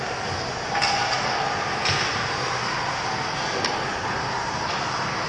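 Ice hockey rink ambience: a steady rush of arena noise with skaters on the ice, broken by a few sharp clacks about a half, one and a half and three and a half seconds in.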